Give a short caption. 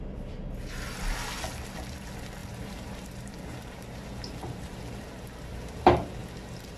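Raw ground-beef patty sizzling in hot oil in a nonstick frying pan. A few knocks come as it goes in.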